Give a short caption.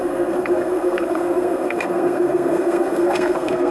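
Motor vehicle sound: a steady hum.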